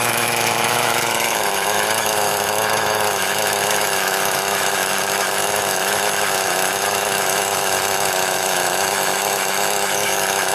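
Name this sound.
chainsaw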